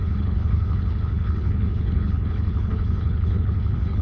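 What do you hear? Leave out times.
Narrowboat engine running steadily as the boat cruises along the canal, a constant low hum heard from on board.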